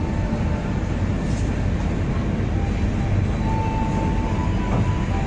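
Diesel-hauled passenger train running at the platform: a steady, loud low rumble, with a thin whine that comes and goes.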